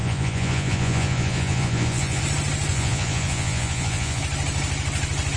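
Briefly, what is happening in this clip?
Band sawmill running steadily, its blade cutting lengthwise through a long log: a constant low machine hum with a broad hiss of the cut over it.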